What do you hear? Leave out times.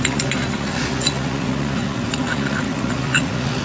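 A steady low mechanical hum, with a few faint, light clicks of small carburetor parts and a gasket being handled.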